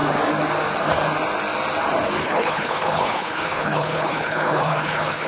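Handheld immersion (stick) blender running steadily in a tall plastic beaker, mixing thin crepe batter of milk, egg and flour.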